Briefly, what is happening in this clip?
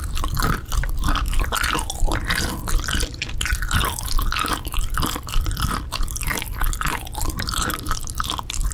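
Close-miked biting and chewing of grilled dried filefish fillet (jwipo): irregular crisp crunches and chewy mouth clicks.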